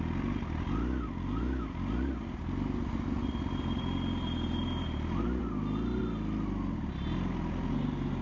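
Superbike's inline-four engine running at low speed and near idle while the bike creeps along. Its note rises and falls a couple of times, about half a second in and again past the middle.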